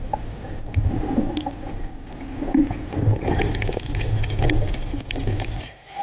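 Muffled underwater noise picked up by a camera in a waterproof housing as the diver moves: a low rumbling of water with scattered clicks and crackles and one sharp click about two and a half seconds in. The low rumble stops shortly before the end.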